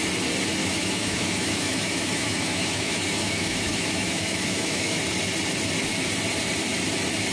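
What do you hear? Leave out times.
Log band sawmill running steadily, its motor and saw making an even mechanical drone.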